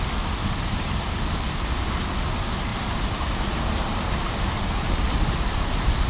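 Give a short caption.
The Fontaine des Mers, a large tiered ornamental fountain, with its many jets splashing into the basin: a steady rush of falling water.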